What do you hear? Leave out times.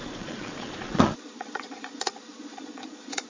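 Breaded chicken shallow-frying in oil in a stainless steel skillet, a steady sizzle, with metal tongs clicking sharply against the pan and a mesh strainer a few times.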